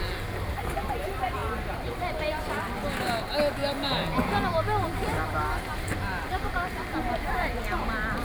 Zhengqi Rd., Taitung City - Night market
walking in the Night market, Snacks, Binaural recordings, Zoom H4n+ Soundman OKM II ( SoundMap2014016 -26)
Taitung County, Taiwan, 16 January 2014, 19:20